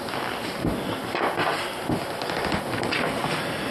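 Braided rope being pulled tight at both ends and handled on a tabletop: a scatter of short rubs and light knocks, the strongest about one and a half seconds in and again around three seconds.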